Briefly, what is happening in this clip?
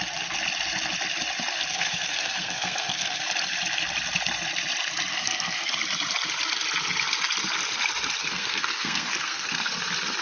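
Small garden-pond waterfall: water pouring steadily over a stone lip into the pond, a continuous trickling splash.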